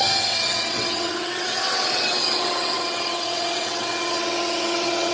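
Wet-dry shop vacuum running steadily with a constant motor whine, sucking up standing floodwater through its hose.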